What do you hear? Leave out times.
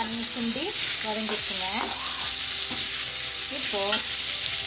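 Diced potatoes frying in hot oil in a wok with a steady sizzle, stirred and turned with a perforated steel ladle.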